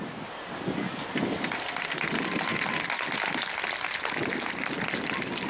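An audience applauding, a patter of many claps that starts about half a second in and eases off near the end.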